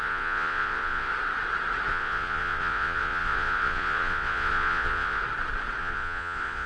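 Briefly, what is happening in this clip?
Wind rushing over an action camera's microphone during a fast mountain-bike descent on tarmac.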